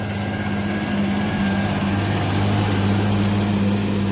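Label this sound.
tractor engine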